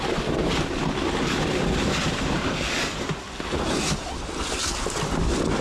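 Yamaha Ténéré 700 adventure motorcycle riding a rough, wet forest trail, heard through wind buffeting the microphone, with several sharp knocks from the bike over the ground.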